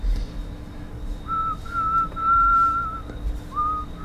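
A person whistling a few steady held notes, starting about one and a half seconds in, with a short rising note near the end.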